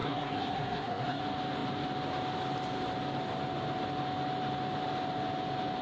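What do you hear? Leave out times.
Steady drone of heavy steel-plant machinery.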